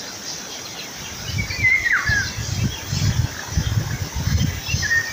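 Wind buffeting the microphone in low, irregular rumbling gusts through the middle, over a faint outdoor background. Birds call twice, short chirps that sweep down in pitch, about one and a half seconds in and again near the end.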